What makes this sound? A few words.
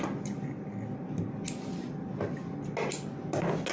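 sewing machine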